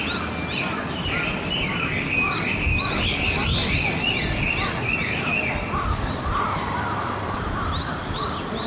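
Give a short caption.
Many small birds chirping, short quick calls overlapping throughout, over steady low background noise.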